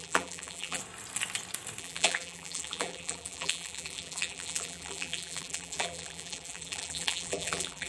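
Onion pakoras deep-frying in hot oil: a steady sizzle with many sharp crackles and pops while a slotted metal spoon turns them.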